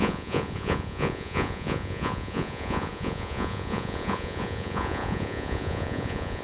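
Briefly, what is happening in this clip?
Steam locomotive running into the platform with a regular rhythm of beats, growing louder as it approaches.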